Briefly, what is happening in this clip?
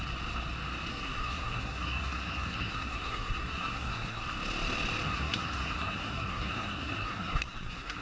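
KTM 500 dirt bike's single-cylinder four-stroke engine running steadily under throttle along a rough trail, with wind noise on the helmet-camera microphone.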